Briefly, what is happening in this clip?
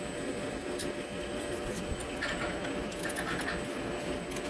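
Light metallic clicks and taps from a Bosch common-rail diesel injector and a wrench being handled in a bench fixture.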